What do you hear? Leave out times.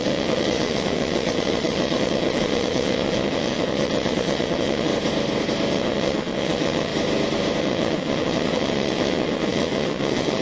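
Kawasaki 500 cc two-stroke triple with new expansion-chamber exhausts running at a steady fast idle on its first start-up with the pipes.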